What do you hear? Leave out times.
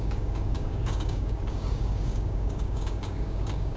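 Steady low room hum with scattered light clicks and taps at irregular intervals.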